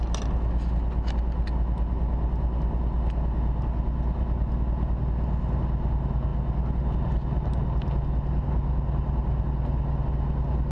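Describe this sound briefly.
Steady drone of a semi-truck's diesel engine and road noise heard from inside the cab while driving on the highway.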